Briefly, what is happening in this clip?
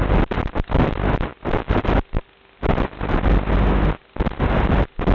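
Loud rushing wind noise on the microphone of a small RC sailboat's onboard FPV camera, with many brief dropouts.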